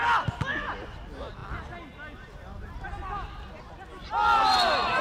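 Men shouting on a football pitch during play, with a dull thump under half a second in. About four seconds in, several voices break into a loud, sustained shout together.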